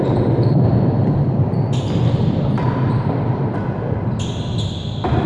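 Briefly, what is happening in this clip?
Real tennis rally: the hard real tennis ball cracks off rackets and knocks against the court walls, floor and penthouse roof, each hit ringing in the enclosed court.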